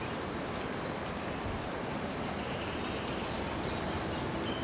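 Steady insect chorus with a high, pulsing trill, and a few faint, short falling chirps scattered through it.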